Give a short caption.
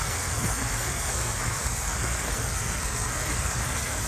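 Steady rushing and splashing of a small waterfall spilling down a stone wall into a lily pond, with a low rumble underneath.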